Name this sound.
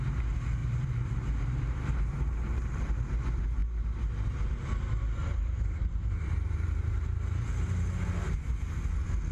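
truck engine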